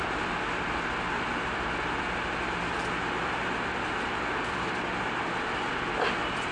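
Steady mechanical background noise with a low hum underneath, and one short click near the end.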